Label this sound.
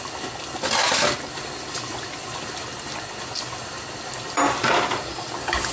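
stirring pot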